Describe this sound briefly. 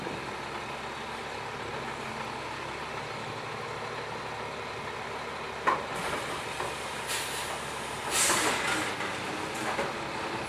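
Diesel engine of a Mack LE front-loader garbage truck running as it maneuvers, with sharp air-brake hisses and metal clanks while its hydraulic forks lower the Curotto-Can cart-tipper.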